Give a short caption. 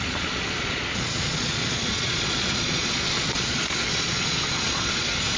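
OO gauge model steam locomotive (Bachmann J39) and its wagons running on the track: a steady, hissy whirr of the small motor and rolling wheels.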